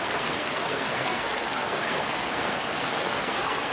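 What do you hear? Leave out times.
Steady rush of a flowing stream, an even water sound that does not change.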